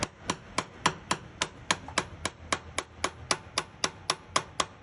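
Hammer striking a 33 mm socket held as a driver, tapping a bushing onto a truck's brake slack adjuster: a steady run of about twenty sharp strikes, roughly four a second, that stops near the end.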